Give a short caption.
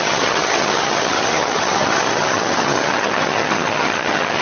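Ocean surf breaking and washing up a beach.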